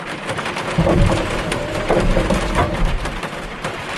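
Rain falling on an excavator cab's roof and windshield, a dense spatter of drops. A low rumble runs underneath from about a second in until shortly before the end.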